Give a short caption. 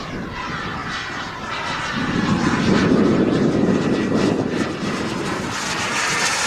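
Engine of a large radio-controlled model jet, a scale de Havilland Vampire, running at power through its take-off and climb-out.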